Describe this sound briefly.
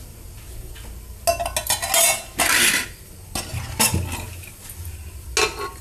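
A metal spoon clinking, knocking and scraping against an aluminium pressure cooker as chicken stew is spooned into it, in many short, irregular strokes.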